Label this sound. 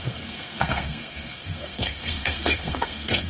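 ladle stirring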